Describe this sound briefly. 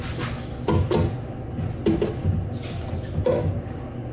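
Kitchen handling noises as a blender jar is lifted and tipped over a pot on the counter: a string of irregular knocks and thumps.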